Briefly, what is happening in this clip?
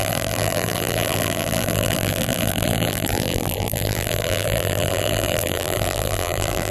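VST Zetor 5011 tractor's three-cylinder diesel engine running steadily under load while pulling a tine cultivator through dry field soil, its pitch rising and falling slightly.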